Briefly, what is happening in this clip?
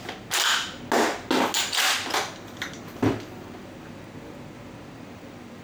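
Marushin Kar98K shell-ejecting gas airsoft rifle, powered by 134a gas.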